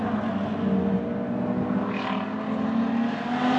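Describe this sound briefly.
Lamborghini Gallardo GT3's 5.2 V10 racing engine at speed on a circuit, loud, its pitch climbing as it accelerates and falling back on braking and downshifts several times over.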